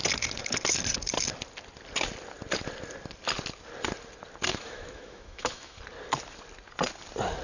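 Repeated chopping blows from a blade into a sapling or brush, a dozen or so sharp strikes, bunched together at first and then coming about once a second.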